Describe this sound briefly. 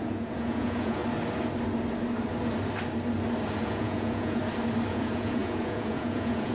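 Steady hum and hiss of a commercial kitchen's ventilation over an open grill, with a few faint clicks.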